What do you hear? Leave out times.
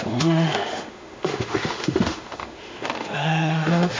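Cardboard toy boxes being taken out of a shipping carton and set down on a tabletop: scattered knocks, taps and scrapes of cardboard.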